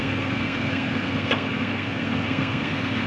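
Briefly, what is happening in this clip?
Toyota Sequoia's 4.7-litre V8 idling steadily, with a few light clicks.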